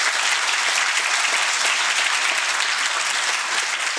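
Audience applauding: many hands clapping in a steady, dense wash.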